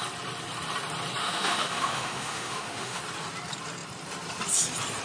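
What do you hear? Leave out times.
A red steel-mesh utility wagon rolling over rough pavement, with a steady rolling noise from its wheels.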